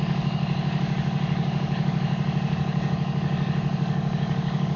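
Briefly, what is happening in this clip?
Itehil portable reverse osmosis water purifier's pump running with a quiet, steady hum and a fast, even pulse, now pushing water through the RO filter.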